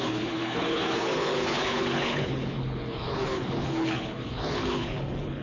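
Several Trans Am V8 race cars racing past at speed, their engine notes overlapping and sliding in pitch as they go by.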